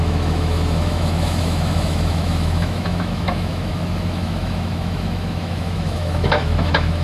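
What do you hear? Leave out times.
Komatsu backhoe loader's diesel engine running steadily as it digs wet beach sand, with a few sharp clanks now and then.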